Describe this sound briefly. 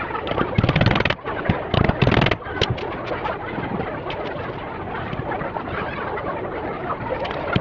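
Cordless drill driving screws into a wooden frame in short bursts.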